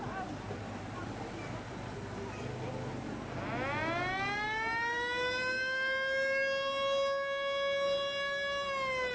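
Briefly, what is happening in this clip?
Fire engine sirens.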